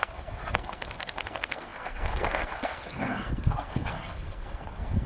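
Dogs play-fighting on sand, with short dog vocal noises and scuffling. A low rumble joins about three seconds in.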